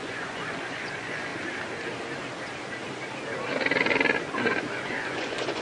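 Water splashing and churning as great white pelicans thrash and feed in a pond. A short bird call sounds about three and a half seconds in, with a shorter one just after and another near the end.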